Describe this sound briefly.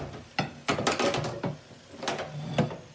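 Ninja dual-basket air fryer drawers being pulled out and set down on a stainless steel sink drainer.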